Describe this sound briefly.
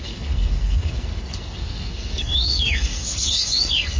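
Small songbirds calling.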